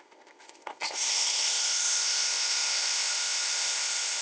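Electric heat gun switched on about a second in and running steadily, its fan blowing with a loud even rush and a faint steady whine, shrinking heat-shrink tubing over a chewed wire. A few light clicks of the wire being handled come before it starts.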